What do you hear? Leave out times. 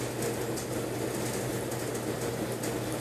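A steady low hum that does not change in level or pitch.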